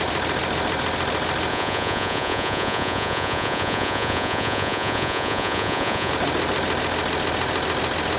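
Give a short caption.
An engine idling steadily, holding an even level and pitch throughout.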